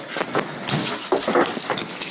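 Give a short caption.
Handling noise from a handheld phone camera being carried and swung about: scattered clicks, rattles and rustles.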